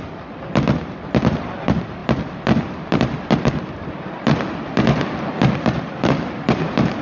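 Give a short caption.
Aerial fireworks going off.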